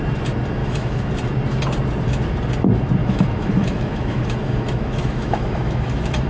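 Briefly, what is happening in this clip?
Crepe-making at a hot round electric griddle: a soft sizzling hiss as thin batter meets the hot plate and is spread, with a few sharp utensil knocks, over a steady low hum.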